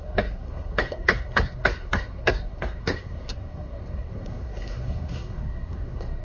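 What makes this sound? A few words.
hand tool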